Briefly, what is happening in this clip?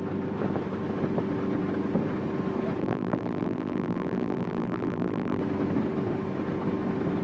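Chaparral speedboat's engine running steadily while under way, a constant hum with wind buffeting the microphone.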